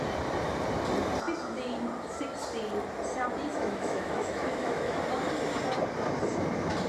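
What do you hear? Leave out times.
Southeastern electric multiple-unit passenger trains moving along the platform at close range: a steady loud rumble of wheels on rails.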